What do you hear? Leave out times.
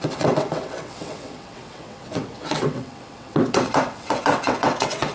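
Knife blade scraping and clicking against the metal rim of a springform cake pan as it is worked around a freshly baked cake to loosen it, in several bursts of quick clicks and scrapes.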